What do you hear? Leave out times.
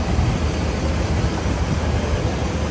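Heavy diesel truck engine idling: a steady low rumble.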